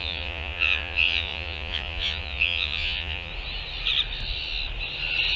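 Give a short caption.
A busy seabird colony: many birds calling over one another in short, chattering, squawking calls, over a steady low rumble.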